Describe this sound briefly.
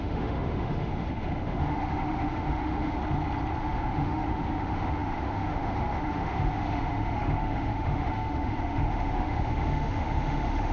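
Royal Enfield Himalayan's single-cylinder engine running at a steady pace while riding, loud and even throughout.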